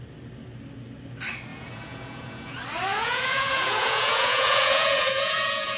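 A small electric motor starts with a thin high whine about a second in. About a second later it spins up with a rising whir, then settles into a steady high-pitched whine, as when a rotor is run for a lift test.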